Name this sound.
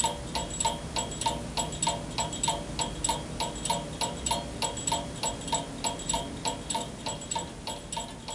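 clock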